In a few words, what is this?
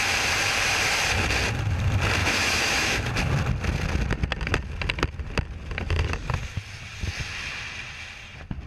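wind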